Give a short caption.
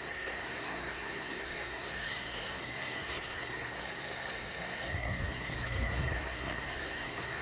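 Crickets chirping in a steady, fast-pulsing high trill.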